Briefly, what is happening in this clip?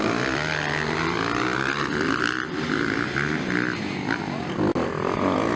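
Several motocross bikes' engines revving hard around the track, overlapping, with the pitch rising and falling as the riders open and close the throttle and shift.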